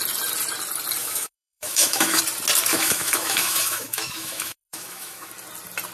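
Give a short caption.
A steel ladle stirring chicken curry in an aluminium pressure cooker, scraping and clinking against the sides of the pot.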